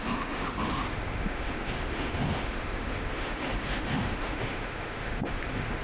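Kitchen knife scoring the skin of a raw pork leg on a wooden cutting board: soft cutting and scraping, with one sharp knock about five seconds in.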